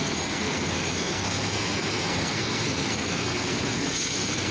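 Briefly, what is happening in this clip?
Steady road traffic noise from cars and a truck driving slowly through a flooded street.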